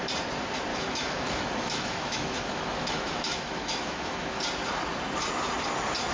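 TGV Duplex double-deck trainset rolling past, its wheels clicking over the rail joints in a steady rhythm of about two to three clicks a second over a steady rumble. About a second before the end, a louder rushing noise takes over.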